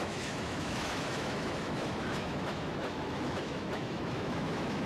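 Moving train running loud and steady: a continuous rumble and rattle with the clatter of wheels on the rails.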